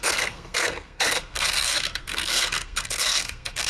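Hand ratchet clicking in a run of short strokes, about two a second, as it turns out a 3/8 Allen head bolt on a motorcycle fairing's speaker pod.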